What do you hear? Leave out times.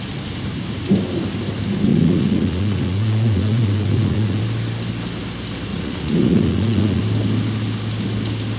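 Heavy rain falling steadily through a thunderstorm.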